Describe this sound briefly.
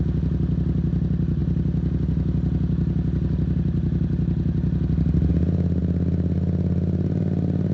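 A 2018 Yamaha XSR700's 689 cc parallel-twin breathing through a Two Brothers Racing full exhaust system with the baffles out.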